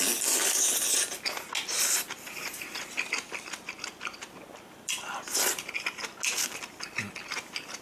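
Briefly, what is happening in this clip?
Close-miked mouth sounds of eating: a steady run of small wet smacking clicks from chewing.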